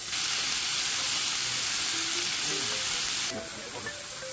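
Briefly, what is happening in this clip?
Food sizzling in a frying pan, a steady hiss throughout.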